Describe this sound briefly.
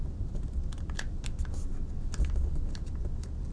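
Origami paper being folded and creased by hand on a wooden table: scattered rustles, taps and clicks of the paper and fingertips, with dull bumps against the table.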